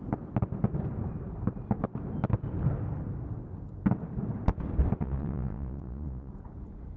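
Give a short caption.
Fireworks display: aerial shells bursting in a continuous barrage, with many sharp bangs over a steady low rumble.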